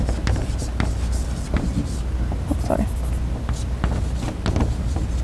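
Chalk writing on a blackboard: a faint, irregular series of short taps and scratches as letters are written.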